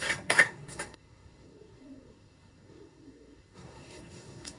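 Metal spatula scraping and clinking on a steel plate as the sticky sesame-and-jaggery tilgul mixture is pushed about, loudest in the first second and again from near the end. In the quiet stretch between, a bird coos faintly a few times.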